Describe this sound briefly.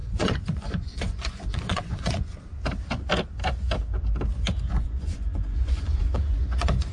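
Hand screwdriver work on dashboard screws and trim by the steering column: a long run of irregular small clicks, ticks and scrapes as screws are turned out by hand, over a steady low rumble.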